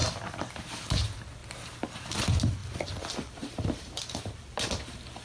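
A hyacinth macaw thrashing a slipper against a wooden floor: a string of irregular thuds and knocks, the sharpest about half a second and a second in.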